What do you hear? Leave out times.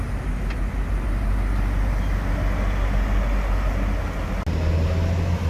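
Heavy trucks' diesel engines rumbling as they pull away and drive past.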